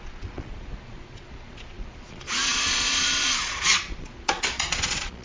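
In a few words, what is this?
cordless drill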